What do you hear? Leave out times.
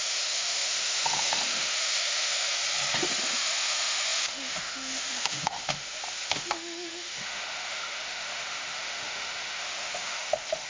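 Thinly sliced beef sizzling in sesame oil in a pot as it is stir-fried, with a spatula clicking and scraping against the pot.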